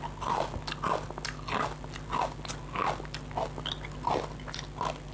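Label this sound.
chewing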